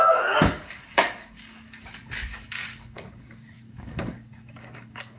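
Blanket rustling and two sharp knocks about a second in as a person throws off bedcovers and climbs out of bed, then softer shuffling and light knocks over a steady low hum.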